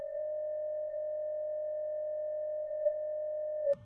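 Broadcast line-up test tone played over a TV program slate: a single steady mid-pitched sine tone with a few faint ticks on it. It cuts off abruptly near the end, giving way to a quiet low rumble.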